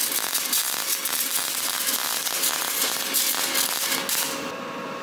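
Dense, rapid crackling and popping, many sharp cracks in quick succession, which stops abruptly about four and a half seconds in, leaving a quieter steady hum.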